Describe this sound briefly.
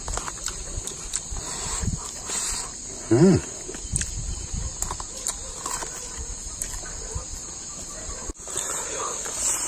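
Close-up eating sounds of rice being eaten by hand: chewing and lip-smacking with short sharp clicks. Under them runs a steady high drone of insects.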